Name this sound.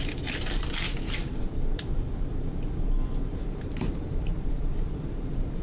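card pack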